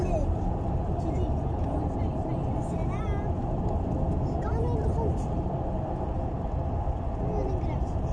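Steady road and engine rumble inside a vehicle moving at highway speed, with faint voices talking under it.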